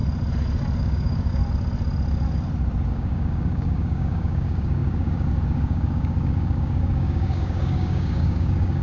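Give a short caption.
A heavy truck engine running steadily at an even pitch.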